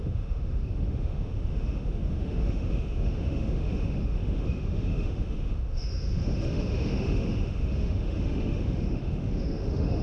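Wind buffeting an action camera's microphone on a bicycle coasting fast downhill: a steady low rumble, with a thin high hiss that comes in about five and a half seconds in.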